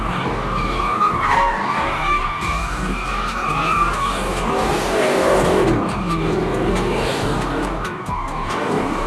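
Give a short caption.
Pontiac GTO's V8 revving up and down while doing donuts, its rear tyres squealing in one long, wavering screech.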